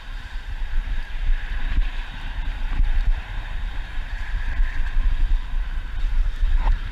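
Wind buffeting the microphone: an uneven low rumble that gusts up and down, with a few dull knocks in the middle.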